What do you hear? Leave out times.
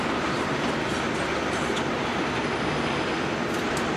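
Steady diesel and hydraulic din of a Link-Belt 330LX tracked excavator digging and moving dirt, with a steady whine and scattered faint clanks of machinery working.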